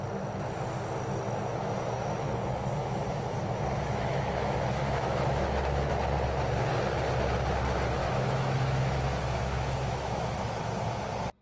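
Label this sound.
turboprop aircraft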